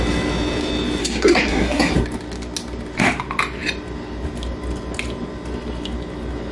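Kitchen handling sounds as jarred tomato sauce and a pouch are emptied into a cooking pot: soft scrapes and a few sharp clicks of the jar against the pot, the sharpest about three seconds in. A faint steady hum fades out about two seconds in.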